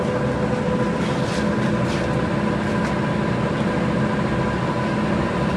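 Steady mechanical hum of a Dean Smith & Grace Type 21 heavy-duty lathe, with a few faint light scrapes as the top slide of the tool post is wound along by its hand crank.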